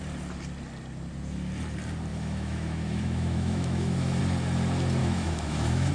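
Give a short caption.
150cc go-kart engine running under load.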